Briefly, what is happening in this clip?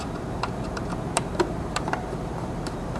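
Small hand screwdriver tightening screws into a metal mounting plate: faint, irregular clicks and ticks over a low steady hum.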